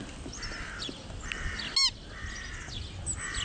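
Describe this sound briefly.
A rubber chicken squeak toy squeaking and honking now and then as a puppy chews on it.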